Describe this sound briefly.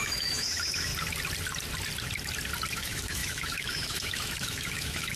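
Shallow forest brook trickling and splashing over stones.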